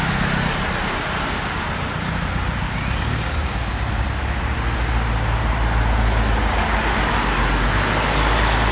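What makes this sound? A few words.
traffic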